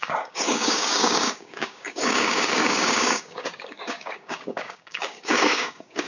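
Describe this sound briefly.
Close-miked eating of ramen and kimchi.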